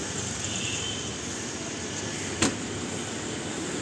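Steady street and traffic noise, with one sharp click about two and a half seconds in.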